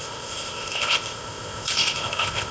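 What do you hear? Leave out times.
Split firewood sticks knocking against each other and the brick as they are laid into a wood stove's firebox: scattered light wooden clacks.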